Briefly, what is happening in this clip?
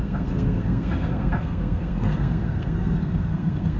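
Steady low rumble, like a running motor or passing traffic, with a few faint clicks from handling the work.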